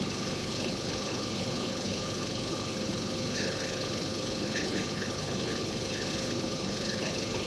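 Steady hiss and crackle of a worn old film soundtrack, with a constant hum running under it.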